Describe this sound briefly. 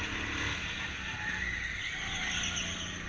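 Go-kart heard from on board, its motor's pitch rising several times as it accelerates out of corners, over steady tyre and wind noise.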